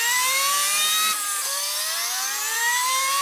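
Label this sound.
diesel engine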